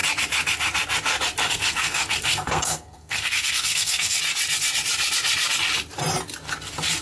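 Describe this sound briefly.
Sandpaper rubbed by hand over the steel blade and handle of old scissors in fast back-and-forth strokes.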